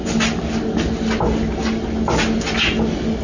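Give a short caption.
Hands rubbing and smoothing paste over a foam taxidermy deer form: soft, irregular rustles and scrapes, a few standing out a little louder, over a steady low hum.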